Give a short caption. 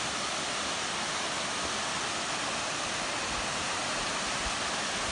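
Waterfall and mountain stream rushing.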